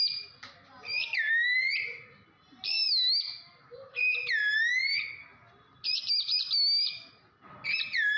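A man mimicking bird calls with his voice: about six high whistled phrases with short pauses between them, each a quick warble or a swoop down and back up in pitch.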